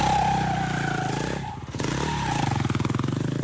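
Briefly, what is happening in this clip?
Motorcycle engines revving and running, with tyres scraping as the bikes are slid around a paved lot. The pitch climbs and drops with the throttle.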